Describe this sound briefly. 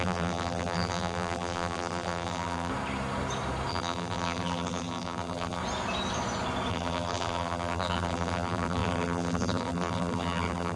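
Several birds chirping and whistling in woodland, many short calls scattered throughout, over a steady low hum.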